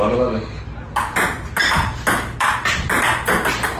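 Table tennis rally: the celluloid ball clicking back and forth between paddles and the tabletop of a HEAD table, about three sharp ticks a second, starting about a second in.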